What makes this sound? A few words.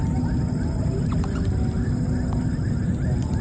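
monkey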